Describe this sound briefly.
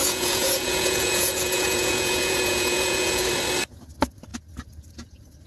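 Bandsaw running with a steady hum while its blade cuts through a wooden board.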